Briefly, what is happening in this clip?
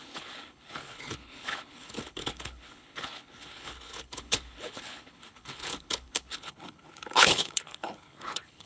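A knife is batoned down through a split of dry wood on a chopping block: a run of sharp wooden knocks and cracking splits.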